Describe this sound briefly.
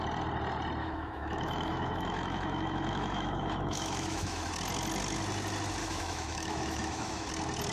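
Russian-built farm tractor's diesel engine running steadily under load while its front blade pushes a tree stump and roots out of sandy ground.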